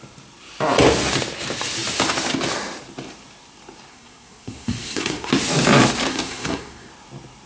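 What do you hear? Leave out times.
Cardboard packaging being handled and opened by hand: flaps and inserts pulled open, scraping and rustling, with a few sharp knocks.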